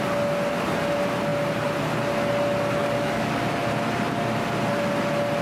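Steady whir of the electric blower fans that keep inflatable bounce houses inflated: an even rush of air with a constant mid-pitched hum.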